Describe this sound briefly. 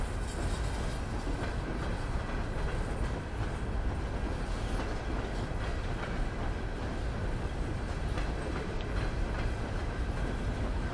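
Norfolk Southern freight train cars rolling past on the track, with a steady rolling noise of steel wheels on rail that holds at an even level throughout.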